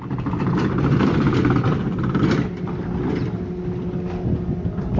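Chairlift station machinery running: a steady mechanical rumble with a low hum as a chair moves through the luge-cart loading area.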